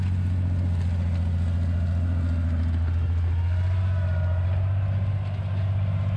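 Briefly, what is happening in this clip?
1962 Farmall 560 tractor's six-cylinder engine running steadily while pulling a moldboard plow through wheat stubble.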